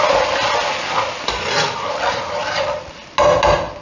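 Metal ladle stirring pumpkin purée and clear stock in a stainless steel wok, with a sizzle from the hot pan. Near the end come two sharp, loud metal knocks, the ladle struck against the wok.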